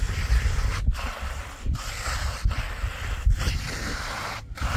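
Repeated rough scraping or rubbing strokes, about one a second, each a steady hiss broken by a brief pause.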